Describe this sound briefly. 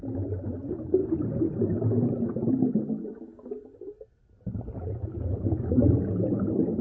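Muffled underwater bubbling and gurgling, as heard through an underwater camera housing.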